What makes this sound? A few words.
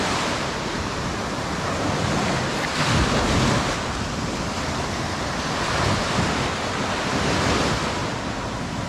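ocean waves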